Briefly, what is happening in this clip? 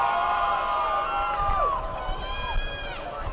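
Audience cheering for a graduate.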